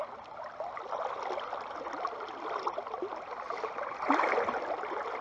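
Creek current rushing and gurgling, a steady watery hiss that swells briefly about four seconds in.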